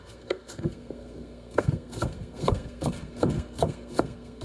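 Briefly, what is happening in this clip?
Kitchen knife chopping carrots on a wooden cutting board.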